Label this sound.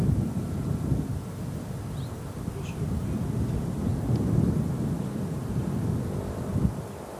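engine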